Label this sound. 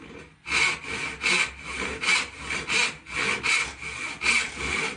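hand saw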